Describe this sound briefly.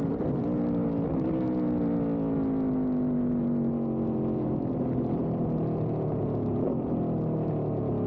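Motorcycle engine through an SC Project exhaust, heard close to the exhaust while riding.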